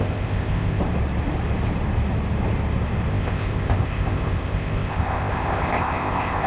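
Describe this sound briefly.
KiHa 40 series diesel railcar running at speed, heard from inside the passenger cabin: a steady diesel drone and rumble of wheels on the rails.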